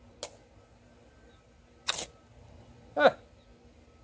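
Handling of a knife and a ferro rod: a light click, then a short, sharp scrape about two seconds in. Near the end comes a brief vocal sound that falls in pitch, the loudest thing here.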